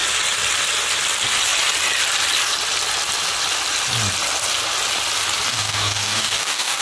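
Lamb shoulder chops searing in hot oil in a nonstick frying pan, a steady even sizzle.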